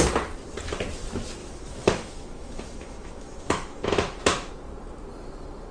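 A few brief rustles and soft handling sounds as hair is combed and sectioned with a comb and hair clip.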